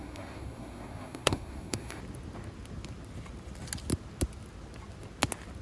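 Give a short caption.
A campfire of split wood kindling crackling, with about ten sharp, irregular pops from the burning wood.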